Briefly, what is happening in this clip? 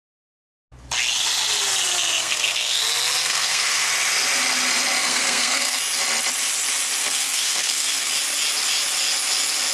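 Angle grinder with an abrasive disc grinding down the weld across the mended crack of a steel meat cleaver blade.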